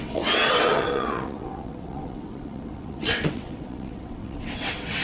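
A man's sharp breaths and exhales while flexing through bodybuilding poses: a loud one about half a second in, then two shorter ones about three and five seconds in.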